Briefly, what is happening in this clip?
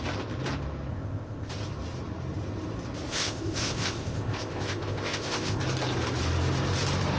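Rotisserie chicken grill running.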